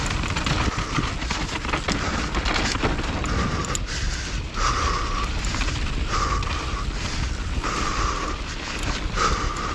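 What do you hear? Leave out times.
Mountain bike descending a loose, rutted dirt trail at race pace: a constant rumble of wind on the microphone with the bike's tyres, frame and chain clattering over the rough ground in many quick knocks.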